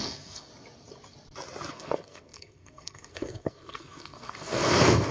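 Sweet potatoes tumbling out of a woven plastic sack onto concrete: a rush of knocking and rustling, loudest about five seconds in, with scattered single knocks before it.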